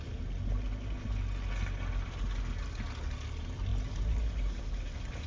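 Off-road vehicle's engine running low and steady at crawling speed, heard from inside the cab, with the tyres rolling and splashing through mud and puddles.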